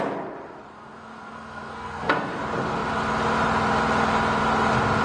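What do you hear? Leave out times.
Air-powered cut-off wheel grinding through the steel hinge tab of a Fox-body Mustang door, its whine sagging and recovering in pitch as it bites.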